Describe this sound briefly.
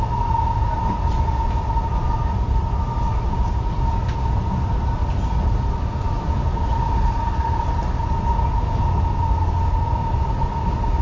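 Singapore MRT train running between stations, heard from inside the carriage.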